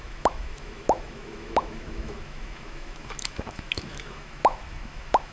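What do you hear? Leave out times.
Close-miked ASMR mouth sounds: short wet tongue and lip clicks, scattered irregularly.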